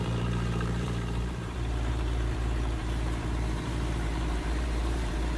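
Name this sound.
boat engine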